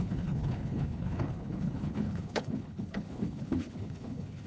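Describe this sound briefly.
Inside a tram car under way.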